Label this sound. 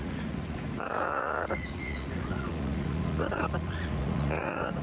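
macaw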